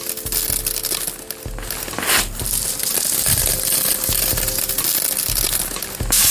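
Dried coffee beans rustling and rattling as they are scooped up by hand and let fall back onto a tarp, in uneven bursts, loudest near the end.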